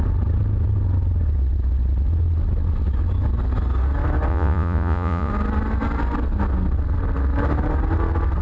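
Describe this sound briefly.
Autocross race car's engine driven hard, heard from inside the stripped, roll-caged cabin, loud over a heavy low rumble.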